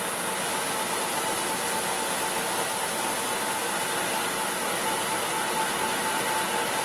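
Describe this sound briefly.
Blanchard #27-48 48-inch vertical-spindle rotary surface grinder running, its rotary table turning under the wheel head with coolant: a steady, even hiss with a faint steady whine.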